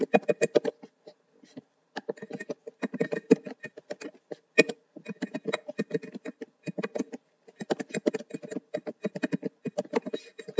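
Computer keyboard typing: quick runs of key clicks with short pauses about one and a half seconds in and about seven and a half seconds in.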